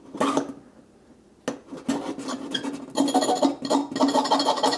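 A knife blade scraping along the aluminium side frame of a Samsung Galaxy S6 Edge, scratching marks into the metal: a few short strokes, then from about two seconds in a fast, continuous run of scrapes.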